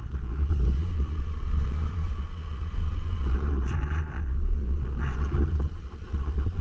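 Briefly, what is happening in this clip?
Stels Guepard 850 ATV engine running steadily, a low rumble throughout.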